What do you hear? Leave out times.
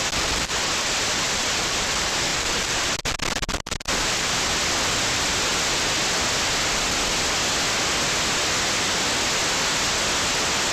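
Loud, steady static hiss of a blank video signal after the recording has ended.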